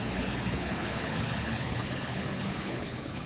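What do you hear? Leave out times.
MAN TGM 26.340 refuse truck's six-cylinder diesel engine running close by, its note shifting several times.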